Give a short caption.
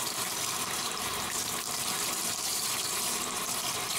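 Water running steadily from a handheld shower sprayer, spraying and splashing onto a wet dog's coat and into the bathtub as the dog is rinsed.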